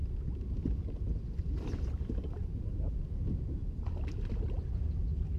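Steady low rumble of water and wind around a small fishing boat. Brief splashy noises come about two seconds in and again a little past four seconds.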